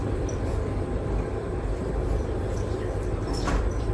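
Domestic cat purring steadily while it is stroked and scratched on the head and cheeks, with a faint click about three and a half seconds in.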